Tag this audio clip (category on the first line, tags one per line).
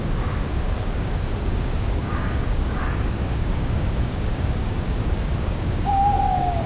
Soundscapes > Nature
Cote-dor
D104
forrest
late-evening